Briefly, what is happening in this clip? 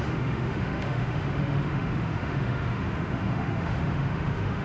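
Steady low rumble of background noise.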